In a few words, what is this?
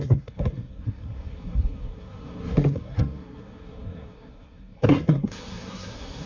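surf and wind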